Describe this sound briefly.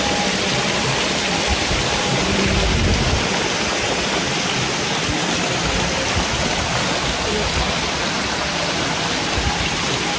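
Thousands of hybrid magur catfish splashing and churning at the water surface of a crowded feeding tank, a steady, even splashing hiss.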